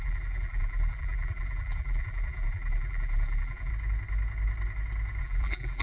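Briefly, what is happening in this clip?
Polaris RZR turbo side-by-side heard on board while driving: its turbocharged twin-cylinder engine runs steadily under way.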